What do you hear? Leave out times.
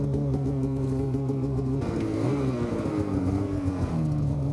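Snowmobile engine under throttle, the revs rising and falling again and again as the throttle is worked, with longer stretches held at steady revs between the bursts.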